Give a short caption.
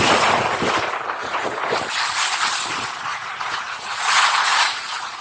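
Wind-driven waves splashing against a rocky reservoir shore, a steady rushing wash.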